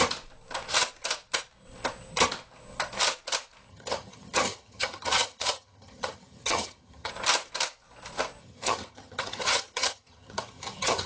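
Nerf spring-powered bolt-action dart blaster being cocked and fired over and over: a quick, uneven run of sharp plastic clacks, two or three strong ones a second with lighter clicks between.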